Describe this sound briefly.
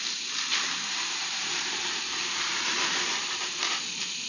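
A blade scoring and scraping across a foil-faced rigid foam insulation board, in scattered scratchy strokes over a steady hiss.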